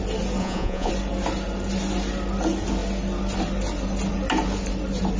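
Wooden spatula stirring and scraping roasted semolina (suji) and sliced almonds through hot ghee in a kadhai, with a soft sizzle of frying. One sharp knock stands out late on.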